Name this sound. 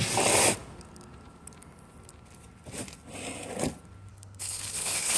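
plastic sheet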